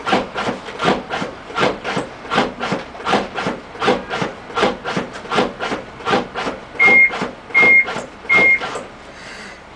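AutoPulse load-distributing band chest-compression device cycling on a CPR manikin, giving a rhythmic mechanical rasp a little under twice a second. Three loud beeps come about six and a half seconds in, then the compressions stop, as in a pause for ventilation.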